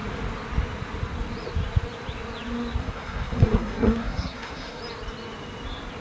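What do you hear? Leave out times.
Honeybees buzzing in a steady hum around the entrance of a Langstroth hive.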